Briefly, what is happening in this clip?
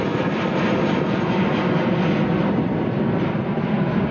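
Twin jet engines of an Air New Zealand Airbus A320-family airliner at climb power just after takeoff: a steady roar with a high whine that slowly falls in pitch as the jet climbs away.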